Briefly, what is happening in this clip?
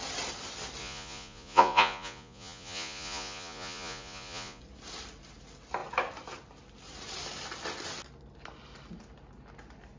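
Plastic takeaway bags and food packaging rustling and crinkling as a takeaway meal is unpacked and tipped into a paper bowl.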